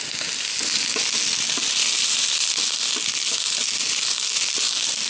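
Diced peppers, onions and garlic sizzling as they sauté in a frying pan over a wood fire, the sizzle growing louder about half a second in. A spatula stirs them, making scattered light scrapes and taps against the pan.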